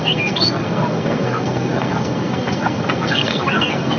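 Birds chirping, many short high calls scattered throughout, over a steady background hush of outdoor ambience.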